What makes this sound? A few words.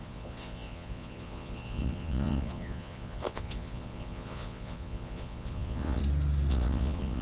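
insects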